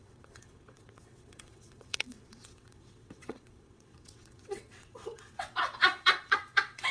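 A few light clicks of photocards being handled and slid into plastic binder sleeves. About four and a half seconds in, laughter breaks out in rapid, rhythmic bursts that grow louder toward the end.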